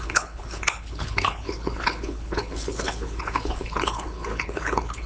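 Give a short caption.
Close-miked chewing of candy.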